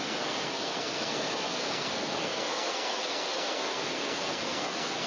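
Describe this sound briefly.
Steady rush of whitewater rapids pouring over and around boulders in a creek running at about 1820 cfs.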